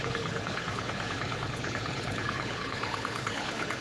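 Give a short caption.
Small charcoal-fired hot-air (Stirling-type) model engine running, its crank and flywheels turning with a fast, even mechanical ticking.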